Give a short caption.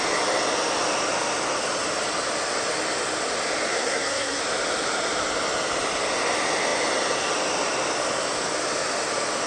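Handheld hair dryer blowing steadily, drying the fresh sealer varnish on a decoupaged wooden box lid.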